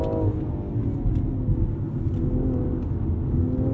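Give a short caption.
A 2019 BMW X4 M40i's turbocharged 3.0-litre inline-six is accelerating, heard from inside the cabin.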